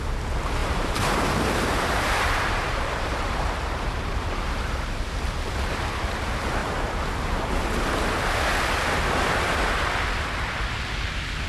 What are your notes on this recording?
Surf at the cobblestone beach of Dover with the rumbling of the ferryboats' engines at the Eastern Docks in the background.